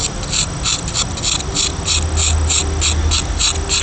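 Pointed clay tool scratching across a leather-hard clay slab in quick short strokes, about four or five a second.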